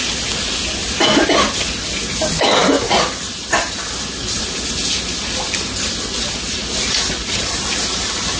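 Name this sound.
water tap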